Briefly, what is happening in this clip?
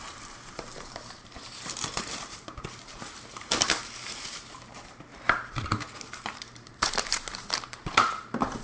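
Wrapping on trading-card boxes being torn open and crinkled: irregular crackling and tearing of cellophane and foil, with sharp crackles throughout.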